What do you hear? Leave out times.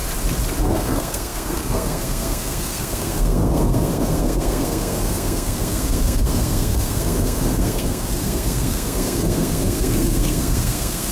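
Heavy rain pouring steadily, with several low rolls of thunder.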